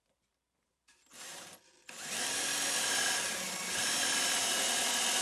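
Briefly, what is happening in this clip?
Ryobi cordless drill boring a pocket hole through a pocket-hole jig into a wooden board.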